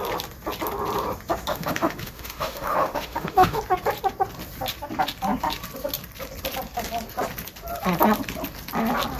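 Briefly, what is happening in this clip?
A flock of hens clucking and calling steadily while they eat, over many short sharp clicks of beaks pecking at a plastic feeder.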